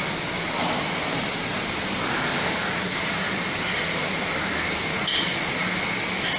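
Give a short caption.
Steady background hiss with a faint high whine, and a few faint clicks and rustles of a paper chart being handled and clipped onto a whiteboard.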